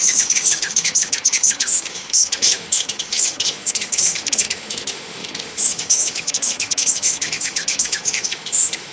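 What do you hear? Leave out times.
A swarm of hummingbirds, rufous hummingbirds among them, chattering around a feeder.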